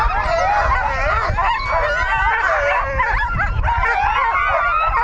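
A team of harnessed racing sled dogs barking, yipping and howling together in a dense, overlapping chorus, excited and eager to run while held at the start line before takeoff.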